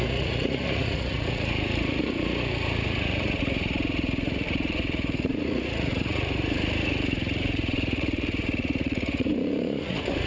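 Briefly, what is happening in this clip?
Beta 450 RR enduro motorcycle's single-cylinder four-stroke engine running hard under load, its note rising and falling with the throttle. There are a few brief dips in the engine note as the throttle is shut off.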